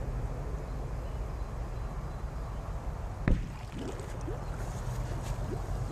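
A firecracker going off under the water of a bog pool: a single sharp bang about three seconds in.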